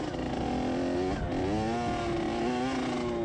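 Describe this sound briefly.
Dirt bike engine revving hard, its pitch climbing and falling again and again as the bike accelerates and backs off.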